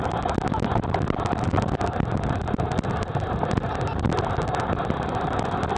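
Sped-up sound of a dog sled running on a snow trail, from a camera mounted on the sled: a steady rushing rumble, dense with rapid small clicks and knocks.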